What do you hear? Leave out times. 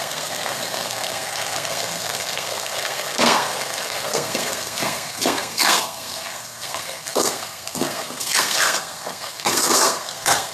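Goat intestine frying in masala in a kadai, with a steady sizzle.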